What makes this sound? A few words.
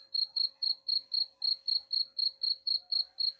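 cricket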